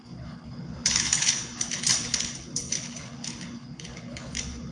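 Dried chickpeas dropped by hand into a glass jar of layered grains, clicking and rattling against the glass and the other grains. A dense run of clicks starts about a second in and thins to scattered clicks toward the end.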